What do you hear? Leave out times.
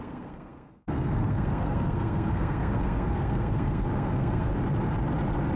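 Steady engine and road noise heard inside a moving car's cabin.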